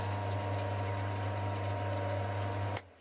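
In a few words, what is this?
metal lathe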